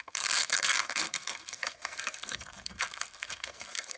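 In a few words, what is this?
wrapper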